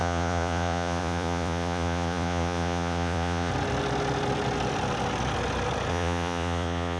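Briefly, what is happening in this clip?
Cummins ISX15 inline-six diesel engine of a 2014 Kenworth T660 idling steadily with the hood open, right after being started.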